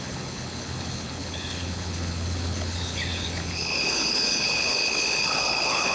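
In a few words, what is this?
insects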